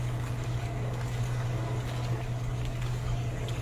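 Small electric motor running with a steady low hum, with faint scattered ticks.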